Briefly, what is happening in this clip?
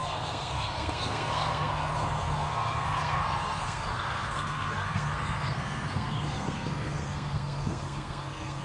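Many birds chirping.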